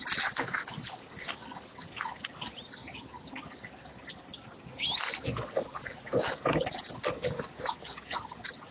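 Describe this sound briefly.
Mourning doves moving on a twig nest in a hanging basket.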